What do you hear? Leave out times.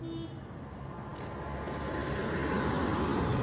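A road vehicle passes close on an unpaved road.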